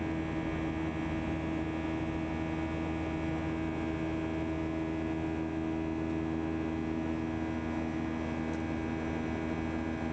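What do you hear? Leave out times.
CFM56-7B turbofan engines of a Boeing 737-800 heard from inside the cabin beside the wing: a steady drone made of several held tones, the strongest low-pitched, over an even rumble.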